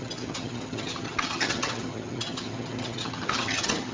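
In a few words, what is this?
coins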